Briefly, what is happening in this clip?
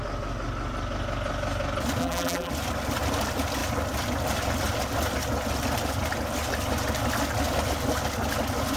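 Boat engine running with a steady hum.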